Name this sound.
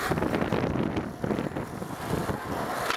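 skateboard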